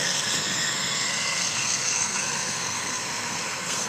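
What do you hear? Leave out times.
Traxxas Summit RC truck's electric motor and geared drivetrain whining as it crawls over dirt, the pitch rising and falling with the throttle.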